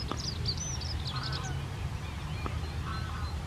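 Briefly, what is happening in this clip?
Wild birds singing.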